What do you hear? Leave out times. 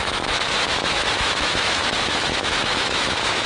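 Heavy rain falling in a steady hiss that shifts in tone abruptly several times.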